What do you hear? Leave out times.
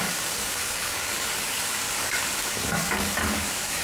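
Hot oil sizzling steadily in a frying pan as vegetable fritters are lifted out, the burner just switched off.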